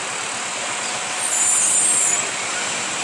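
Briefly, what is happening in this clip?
Heavily loaded lorry on a steep hill road.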